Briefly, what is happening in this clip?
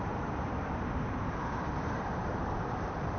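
Steady, unbroken road traffic noise.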